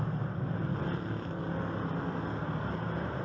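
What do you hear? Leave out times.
Engines of several dirt-track race trucks running hard around the oval, a loud, continuous blend of overlapping engines whose pitch rises and falls as they go around.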